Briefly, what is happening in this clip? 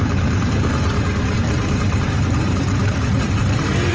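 Engine of a turbocharged drag-racing mini pickup running loud at the starting line.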